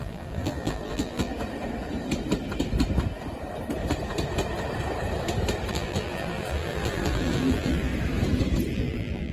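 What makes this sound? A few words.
diesel train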